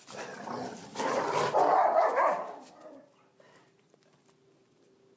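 Boxer dog barking angrily in play over a chew toy, a rough burst lasting about three seconds and loudest around two seconds in.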